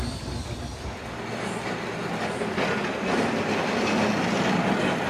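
Vintage Sydney electric tram running on its rails, first heard from on board as a low rumble, then passing close by and growing louder about halfway through.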